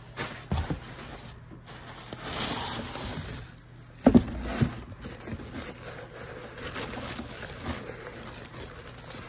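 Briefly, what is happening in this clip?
Packing paper rustling and crinkling as hands dig through a cardboard box, with several knocks from the box and its contents.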